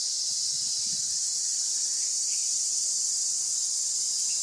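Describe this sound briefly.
Steady high-pitched drone of insects.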